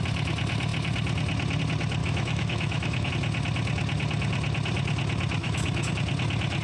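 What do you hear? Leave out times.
Diesel engine of an Iseki Frontier 110 mini combine harvester running steadily, heard close up at the open engine bay, with a fast, even clatter.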